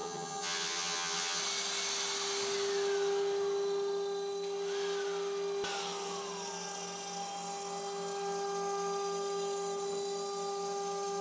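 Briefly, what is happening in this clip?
CNC router carving a wood panel: the spindle runs with a steady hum and whine while the axis motors give repeated whines that rise and fall in pitch as the gantry moves. A handheld electric blower adds a rushing hiss that comes and goes, cutting off sharply a few times.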